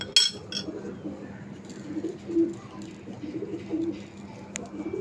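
A metal spoon clinks sharply against a small glass bowl about half a second in, the loudest sound. A pigeon coos over and over in low, warbling phrases, with another light click near the end.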